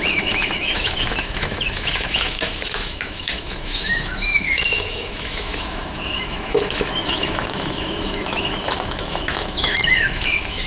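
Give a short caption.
Paper crinkling and creasing in short, scattered sharp clicks as a sheet of origami paper is folded and pressed flat by hand. Birds chirp faintly in the background throughout.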